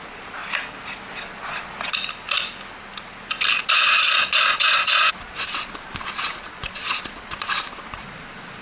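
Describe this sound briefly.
Hands unboxing a USB microphone: the cardboard box and plastic bubble wrap rustle and scrape.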